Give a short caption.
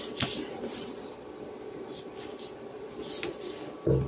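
Handling noise from a hardcover book and small objects on a tabletop.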